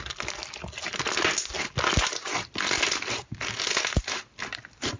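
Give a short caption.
White fluffy slime being squeezed and pressed between the hands, crackling and popping with many small clicks.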